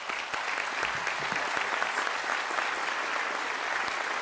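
Large audience applauding: many hands clapping in a dense, steady patter.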